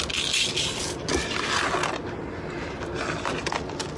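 Light crinkling and rustling of plastic and paper packaging as a necklace is handled, with short rustles in the first two seconds and a couple of small clicks later.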